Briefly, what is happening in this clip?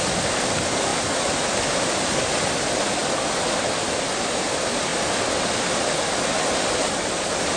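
Fountain jets of water falling and splashing into a shallow pool: a steady rushing hiss that keeps on without a break.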